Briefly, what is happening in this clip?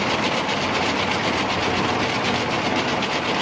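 Large radial braiding machine running, braiding white fibre strands over a mandrel; its ring of rotating bobbin carriers makes a steady, even mechanical noise with no let-up.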